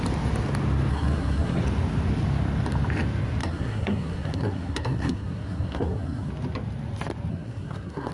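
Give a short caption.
Street traffic noise, a steady low rumble of vehicles on the road.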